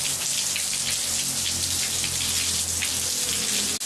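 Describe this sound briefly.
Steady rain falling on a wet ceramic-tiled patio floor: a dense, even hiss of many small drop impacts on the tiles.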